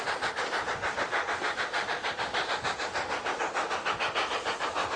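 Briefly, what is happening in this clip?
Ex-South Australian Railways broad-gauge steam locomotives working hard, their exhaust chuffing in rapid, even beats with a hiss of steam throughout.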